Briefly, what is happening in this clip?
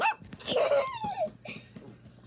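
A puppy barking.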